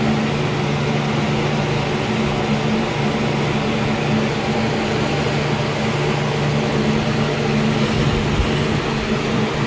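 A steady low mechanical hum with an even hiss, like a fan or appliance running, unchanging throughout.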